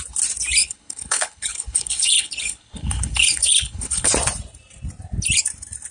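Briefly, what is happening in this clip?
Budgerigars chirping in short, scattered calls, with a few low bumps of handling noise.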